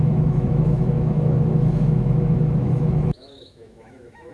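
Steady jet airliner cabin drone while taxiing, a low rumble with a few steady tones. About three seconds in it cuts off suddenly to a much quieter outdoor ambience with faint high chirps.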